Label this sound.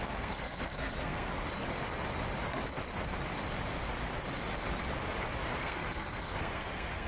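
insect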